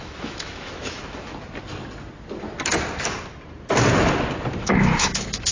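A door shutting with a sudden, heavy thud about three and a half seconds in, followed by a couple of lighter knocks.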